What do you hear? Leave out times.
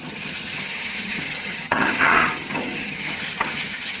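Diced calabresa sausage, onion and green pepper sizzling as they fry in a metal pan. A metal spoon stirs them, with a few scrapes and knocks against the pan.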